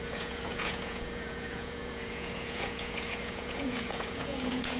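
Crickets trilling steadily in the background, with a few sharp clicks, the loudest two close together about four and a half seconds in.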